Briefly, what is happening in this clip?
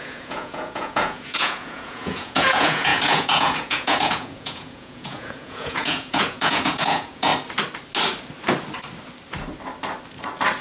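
Typing on a computer keyboard: quick, irregular key clicks coming in short runs.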